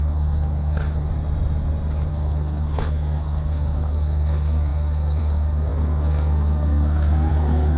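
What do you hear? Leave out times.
Insects shrilling steadily in a high, unbroken drone, over a steady low hum, with a few faint clicks.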